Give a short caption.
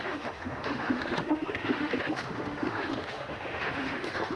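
Kayak paddle strokes splashing and dripping in calm river water, a steady uneven swish.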